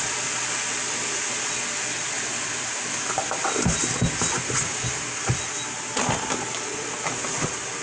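Chopped beef sizzling in a frying pan, a steady hiss. From about three seconds in, scattered light clicks and knocks.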